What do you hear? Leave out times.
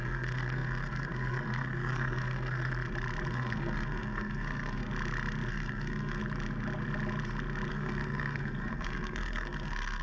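A Can-Am Maverick Trail 800 side-by-side's Rotax V-twin engine running as the machine drives the trail, its pitch shifting up and down with the throttle.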